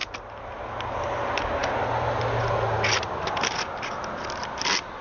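A strip of framing nails being slid into the magazine of a Ridgid battery-powered framing nailer: a long metallic scrape, then a few sharp clicks as the strip seats and the nail follower snaps into place.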